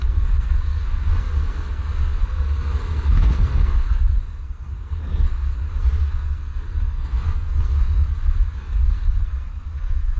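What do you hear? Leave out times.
Wind buffeting a GoPro camera's microphone with a heavy low rumble, mixed with the rattle of a downhill mountain bike's tyres and frame over a rough dirt trail, with occasional sharp knocks over bumps.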